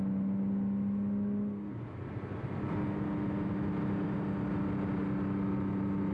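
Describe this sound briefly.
Porsche Cayman S flat-six engine heard from inside the cabin.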